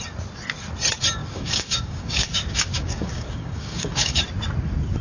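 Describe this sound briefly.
Hand blade shears snipping through a sheep's fleece.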